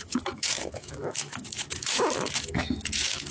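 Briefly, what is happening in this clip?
Paper wrapping and boxed wallets handled by hand: irregular rustling and crinkling with scattered light clicks and knocks.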